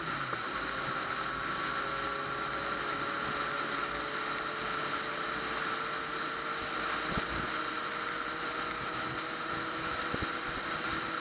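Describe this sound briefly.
Yamaha FZ-09's 847 cc inline-three engine pulling away from a stop.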